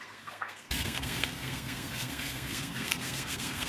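A cloth rubbed briskly over a copper etching plate, a steady scrubbing that starts abruptly about a second in, over a low hum.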